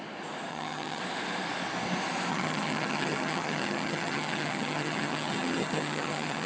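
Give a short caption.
Class 155 Sprinter diesel multiple unit's Cummins diesel engines running under power as the train pulls away from the platform.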